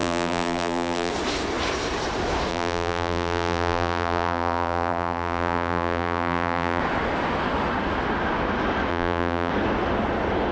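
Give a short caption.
Airbus A330-200's Rolls-Royce Trent 700 jet engines at takeoff power on the takeoff roll.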